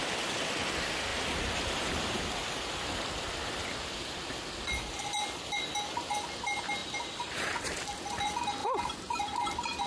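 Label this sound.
sheep bell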